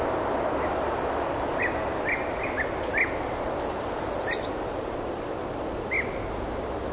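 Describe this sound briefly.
Outdoor ambience: a steady rushing noise with small birds chirping, short calls plus several quick falling whistles.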